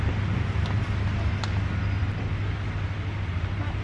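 Steady low rumble of a wire shopping trolley being pushed along a store floor, with a couple of faint clicks.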